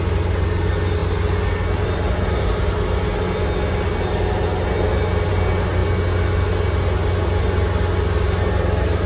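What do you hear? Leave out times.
Kubota ER470 combine harvester's diesel engine and machinery running steadily, heard from inside the cab: a loud, even low drone.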